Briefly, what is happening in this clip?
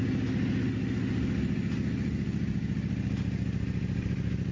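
Ducati Panigale V4 motorcycle's V4 engine being started on the button: a short burst of cranking.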